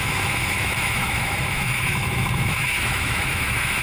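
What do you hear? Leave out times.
Wind rushing over a GoPro's microphone during parachute canopy flight, swelling and easing as the canopy turns.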